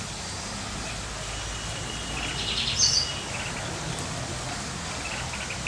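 Small birds chirping outdoors: a short high call just after the start and a quick run of high chirps about two and a half seconds in, over a steady low background hum.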